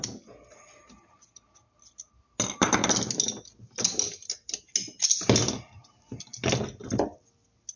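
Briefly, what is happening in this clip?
Irregular metallic clinking and rattling, in clusters with quiet gaps, from a steel range-cord bracket plate and its metal cable connector being handled and worked with a screwdriver.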